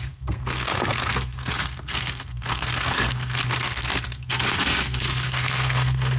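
Plastic packaging bag crinkling and rustling as parts are unwrapped and lifted out of a cardboard box.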